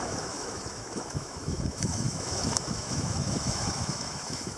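Gusty wind rumbling on the microphone over a steady hiss of surf washing on the shore rocks.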